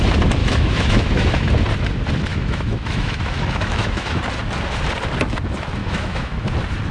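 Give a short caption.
Strong wind buffeting the microphone, with a loose tarp flapping and snapping in the gusts.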